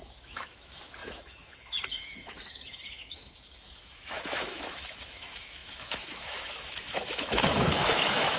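Small birds chirping in the first half. Then loud water splashing near the end, as a dog jumps into the river and swims.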